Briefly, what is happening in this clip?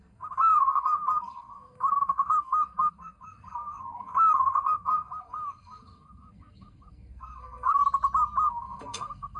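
Zebra dove calling.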